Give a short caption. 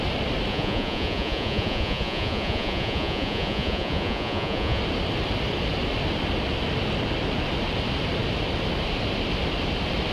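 Loud, steady rush of airflow over a wing-mounted camera on a FOX glider in flight.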